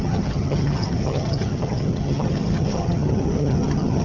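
Footsteps clicking on paved ground during a walk, over a steady low rumble of street and market noise.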